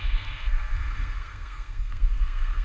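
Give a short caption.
Wind rushing over a GoPro's microphone during a downhill ski run, with a steady low rumble.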